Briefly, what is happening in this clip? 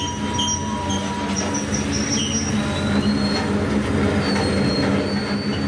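Freight train of covered hopper cars rolling past close by: a steady rumble of steel wheels on rail, with high wheel squeals that slide in pitch through the first two-thirds.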